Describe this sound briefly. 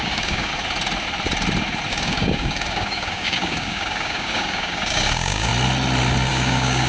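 Swaraj 843 XM tractor's three-cylinder diesel engine revving hard under load as it drags a loaded sand trolley through deep mud, its pitch rising and falling.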